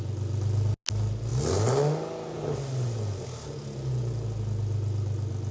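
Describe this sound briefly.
Nissan 370Z Nismo's 3.7-litre V6 through a GReddy Evolution GT exhaust.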